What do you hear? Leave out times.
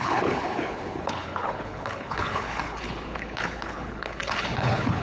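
Hockey skates scraping and carving on rink ice, broken by several sharp clacks and knocks of a hockey stick on pucks and ice.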